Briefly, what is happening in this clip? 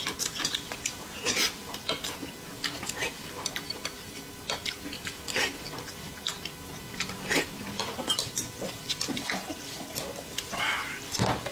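Spoon clinking and scraping in a cup while instant yam, kudzu and corn porridge powder is mixed with hot water, with scattered taps of tableware and a few louder knocks. A short wavering pitched sound comes late on.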